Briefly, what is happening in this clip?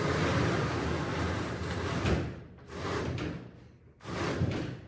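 Heavy wooden cow feeder on skids being shoved across a concrete floor.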